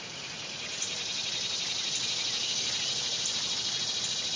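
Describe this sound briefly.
Outdoor birdsong.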